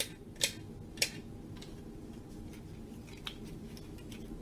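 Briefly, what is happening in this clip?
Irregular sharp plastic clicks and taps from handling a printer's plastic cover panel with its small rollers while oiling them.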